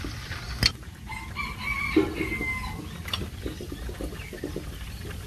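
A rooster crowing: one drawn-out call starting a little over half a second in and lasting about two seconds. A sharp click comes just before it.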